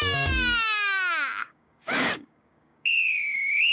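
A long falling wail that slides down in pitch over about a second and a half, a short whoosh about two seconds in, then a coach's whistle blown in one blast of about a second near the end.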